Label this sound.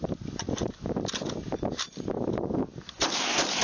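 machine gun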